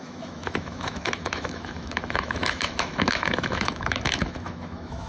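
Plastic pouch of shredded cheese crinkling as it is handled and shaken out over a cup of ramen: a run of crisp crackles, busiest through the middle.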